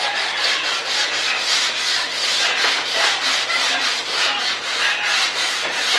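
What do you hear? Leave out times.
Hand sanding with a small sanding block on a model jet's fuselage: quick, even back-and-forth strokes of sandpaper rubbing over the filled spots.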